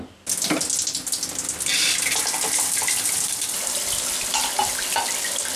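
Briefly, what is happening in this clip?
A few scattered knocks and clicks.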